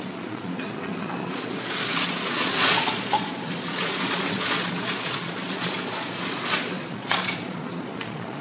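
Rustling and light clicking of hair accessories and a plastic shampoo bottle being handled, loudest in the first half, with a few sharp clicks near the end.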